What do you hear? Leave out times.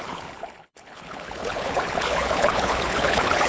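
Water ambience.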